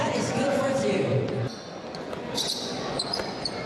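Basketball game on an indoor court: voices and crowd for the first second and a half, then a sudden drop. After that, a few short, sharp sounds of sneakers squeaking and the ball bouncing on the gym floor.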